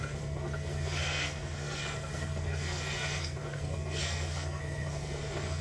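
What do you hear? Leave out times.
Milking machine running: a steady low hum from the vacuum system.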